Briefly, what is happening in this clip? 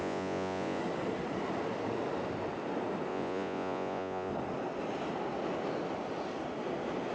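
Tokyo Metro 16000 series electric train running past at close range, with a continuous rumble of wheels on rail.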